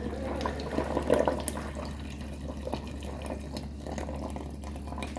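Thick blended fruit juice pouring in a steady stream from a blender jug into a pot already part-full of juice: a faint, even splashing trickle.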